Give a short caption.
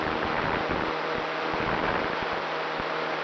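Airflow rushing over the onboard camera of a Multiplex Cularis RC motor glider in flight: a steady rushing noise with a faint hum underneath.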